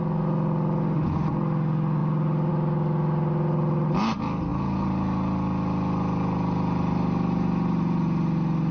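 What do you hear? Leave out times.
2016 Shelby GT350's 5.2-litre flat-plane-crank V8 with long-tube headers and straight pipes, running loud under way.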